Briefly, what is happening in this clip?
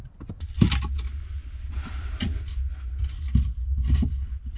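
Split firewood being handled.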